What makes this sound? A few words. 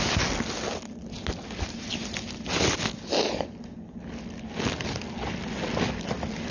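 chewing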